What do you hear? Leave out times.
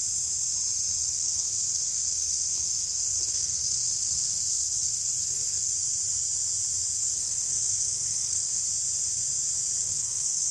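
Steady, high-pitched drone of a forest insect chorus, unbroken and even throughout.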